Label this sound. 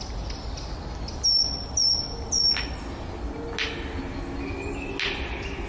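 sound effects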